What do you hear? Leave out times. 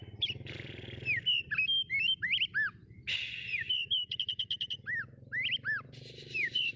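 Oriental magpie-robin (white-breasted 'kacer daput' form) singing hard: quick runs of short, sharp, slurred whistles and chattering notes, in bursts broken by brief pauses.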